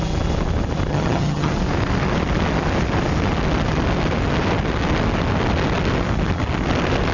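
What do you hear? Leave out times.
Loud, steady rush of a quadcopter drone's propellers mixed with wind buffeting its onboard microphone, with a faint motor whine.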